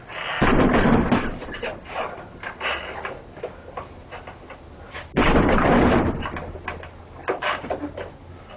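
Punches landing on a hanging heavy bag: irregular thuds and slaps, with two louder flurries, about half a second in and just past the middle.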